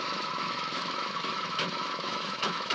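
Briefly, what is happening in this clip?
A fishing boat's engine running steadily, with scattered short clicks over it.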